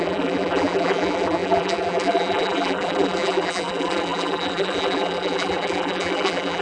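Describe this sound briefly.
New York City subway train of R142A/R142 cars running along a curved track: a loud, steady rumble with wheels clattering over the rail joints throughout.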